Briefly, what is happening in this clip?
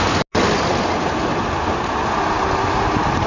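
Scania 420 truck's diesel engine running steadily while it powers the hydraulics of its 36-metre aerial work platform.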